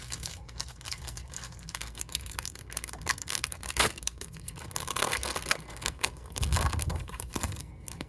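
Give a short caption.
Foil wrapper of a Topps baseball card pack being torn open and peeled back by hand: a dense, uneven run of crinkles and rips.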